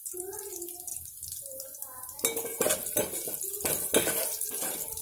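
Steel ladle stirring a tempering of garlic, dried red chillies and dals in hot oil in an aluminium pot. From about two seconds in it clinks and scrapes against the pot's metal sides several times.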